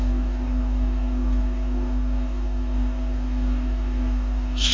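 Steady electrical mains hum from a live PA system, a low buzz with a steady higher tone above it. Near the end a man's voice cuts in with a hissed 's' and begins chanting a Qur'an recitation.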